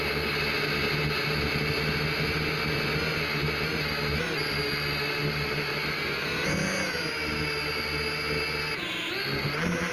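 Steady mechanical whir of a running motor or engine: several steady tones that dip and rise in pitch together a few times.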